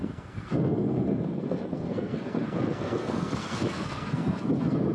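Miniature turbine engine of a radio-controlled model jet making a fast pass: a steady jet rush that gets louder about half a second in, then sweeps in pitch as it goes by.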